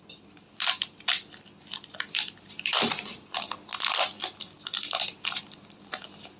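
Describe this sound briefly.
Small plastic zip-lock bags crinkling and crackling in irregular bursts as soft clay is squeezed out of them.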